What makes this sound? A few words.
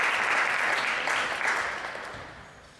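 applause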